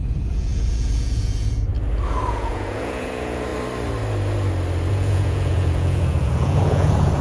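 Toyota Tacoma pickup's engine running as it drives through snow, with an abrupt break about one and a half seconds in; afterwards the engine note wavers up and down as the truck comes on through the snow.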